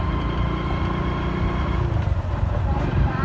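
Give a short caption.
A vehicle driving along a road, its engine and road noise running steadily.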